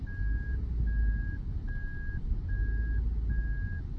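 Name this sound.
reversing beeper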